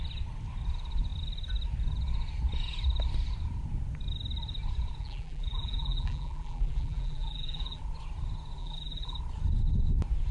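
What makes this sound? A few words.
insect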